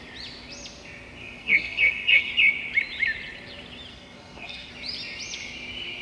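Several wild birds singing, many short arching chirps overlapping, with a louder run of about six quick chirps about one and a half seconds in.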